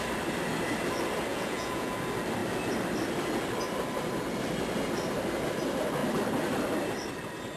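VIA Rail LRC passenger coaches rolling past on the track, a steady rumble of wheels on rail that fades away near the end as the last car goes by.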